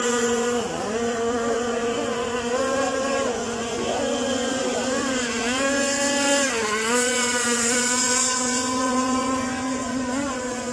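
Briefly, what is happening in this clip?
Remote-control electric speedboat motor whining at speed.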